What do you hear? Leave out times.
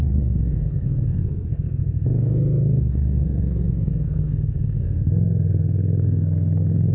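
Yamaha MT-07's 689 cc parallel-twin engine and exhaust at low riding speed, revs rising and falling with several short breaks as the throttle is opened and closed.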